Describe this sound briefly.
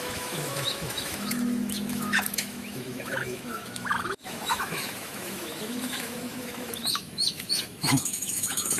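Domestic ducklings peeping, a scatter of short high cheeps while they are being gathered up.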